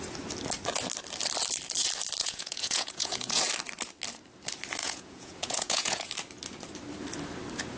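Foil Pokémon trading-card booster pack wrapper crinkling and tearing as it is ripped open, a dense run of sharp crackles from about half a second in until near the end.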